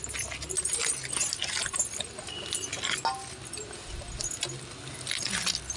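Irregular sharp clicks and knocks of a curved knife cutting raw chicken pieces, the blade tapping against a wooden log used as a chopping block.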